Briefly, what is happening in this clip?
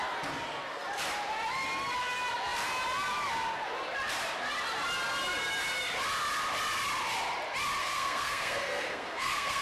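A group of schoolgirls in a kapa haka group chanting loudly in unison, shouted haka-style calls.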